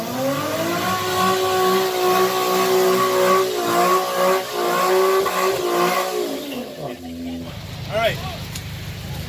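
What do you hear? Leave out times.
Classic Oldsmobile Cutlass muscle car revving hard while drifting on wet pavement: the engine pitch climbs and is held high, drops.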